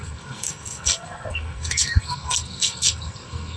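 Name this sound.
rooster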